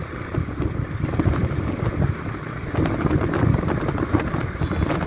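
Wind buffeting the microphone over the steady road noise of a vehicle travelling at highway speed.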